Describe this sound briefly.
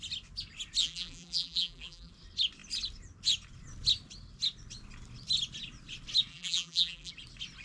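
A flock of small garden birds chirping constantly, many short overlapping chirps at once.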